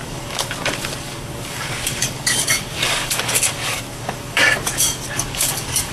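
Small clinks and taps of cutlery being laid on a diner table, with a few sharper knocks, the loudest about two-thirds of the way in and another near the end, over a low steady hum.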